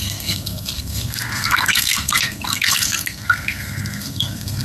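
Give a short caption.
Water splashing and dripping in a steel bowl as a broken terracotta saucer is rubbed and rinsed by hand: irregular small splashes and drips.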